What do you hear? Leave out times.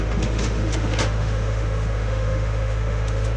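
Caterpillar excavator's diesel engine running steadily while its bucket pushes into a bamboo clump.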